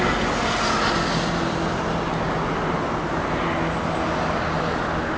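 Steady road-traffic noise with a low engine hum, with a gust of wind buffeting the microphone near the end.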